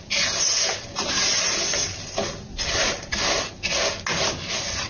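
Dry fideo noodles stirred with a plastic spoon in a lightly oiled pan, rasping and rustling against the pan in irregular strokes as they are coated in oil before toasting.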